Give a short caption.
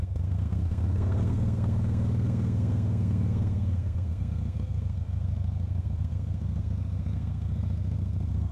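2007 Harley-Davidson Softail Custom's Twin Cam 96 V-twin running under way.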